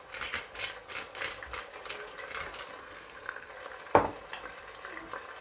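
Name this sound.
salt grinder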